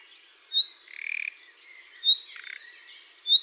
Vollien, Cuzieu, France - printemps dans le Bugey
Lac de Morgnieu, montage sonore
Tascam DAP-1 Micro Télingua, Samplitude 5.1
30 April